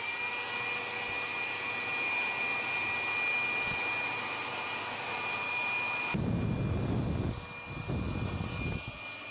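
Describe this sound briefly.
Small electric fan motor of a homemade hand dryer spinning up with a rising whine, running steadily with a blowing sound.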